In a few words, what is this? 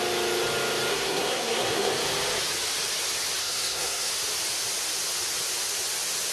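engine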